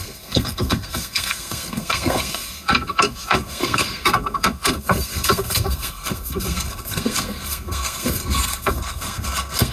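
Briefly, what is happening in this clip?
Irregular clicks and taps, some in quick clusters, of a Torx screwdriver turning out the screws that hold the gear selector unit in a car's centre console, with hard plastic trim being handled.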